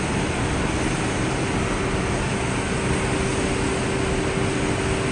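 Steady factory machinery noise: an even rushing hum with a constant mid-pitched tone running through it, unchanging throughout.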